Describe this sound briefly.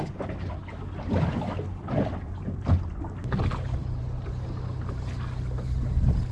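Boat engine running with a steady low hum under wind on the microphone.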